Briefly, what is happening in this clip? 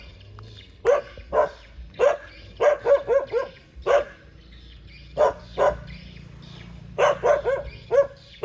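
Dogs barking repeatedly in bursts of several barks.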